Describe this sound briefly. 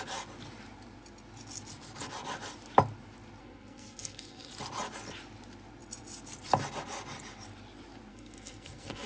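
A cleaver-style knife slicing seared roast beef on a wooden cutting board.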